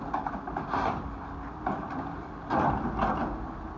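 Hydraulic excavator with a demolition grab tearing at the metal and wooden frame of a log flume building: irregular scraping and crunching of metal and wood, the loudest burst about three seconds in, over the steady hum of the excavator's engine.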